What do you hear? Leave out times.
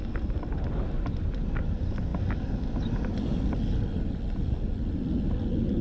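Wind buffeting the microphone of an action camera on a moving road bike: a loud, steady, low rumble.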